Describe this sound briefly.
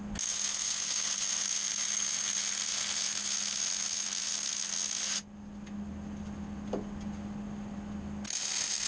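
MIG welding on steel unistrut channel.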